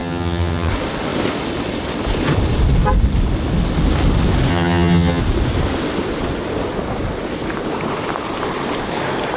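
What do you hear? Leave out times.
Water rushing out of a fish-stocking pipe and churning into a lake as hatchery rainbow trout are flushed in.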